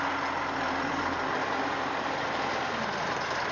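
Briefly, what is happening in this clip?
Tatra 815-7 8x8 military truck moving slowly, its diesel engine running steadily.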